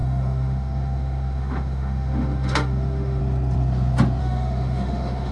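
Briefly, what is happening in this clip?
Mustang MTL25 compact track loader running as it drives on its tracks and works its loader arms; the engine note shifts a few times with load.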